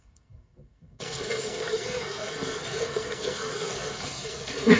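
Bathroom sink tap turned on, water running steadily into the basin after a near-silent first second. A single sharp knock near the end is the loudest sound.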